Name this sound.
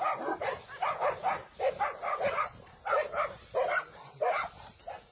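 dog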